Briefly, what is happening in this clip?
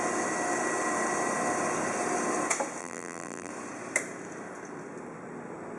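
Wells 8M horizontal band saw running with a steady mechanical hum and whine.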